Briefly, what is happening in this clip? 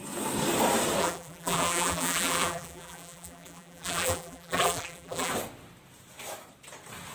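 A plastering trowel scraping cement render on a wall.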